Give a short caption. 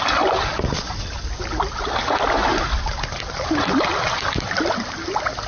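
River water running, with a few sharp clicks and knocks.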